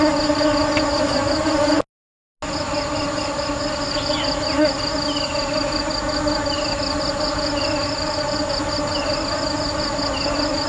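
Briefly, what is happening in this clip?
Honeybees buzzing steadily, with a fast pulsing high insect trill above the buzz.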